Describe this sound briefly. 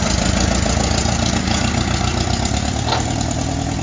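Engine of an English-built Allis-Chalmers B tractor from around 1951, a small four-cylinder, running steadily as the tractor drives away.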